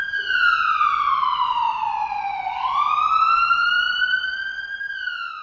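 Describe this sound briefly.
Ambulance siren wailing.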